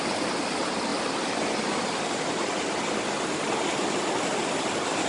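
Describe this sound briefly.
Whitewater of a rocky stream cascading over boulders: a steady, even rush of falling water.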